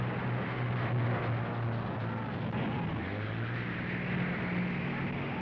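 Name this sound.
speedboat engine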